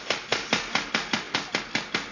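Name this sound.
clicking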